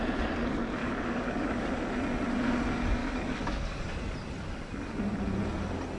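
Mountain bike tyres rolling on a tarmac lane, with wind on the microphone: a steady rushing noise carrying a faint low hum.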